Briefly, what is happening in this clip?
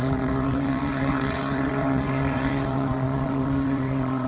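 Lifted third-generation Toyota 4Runner in two-wheel drive revving through a mud hole.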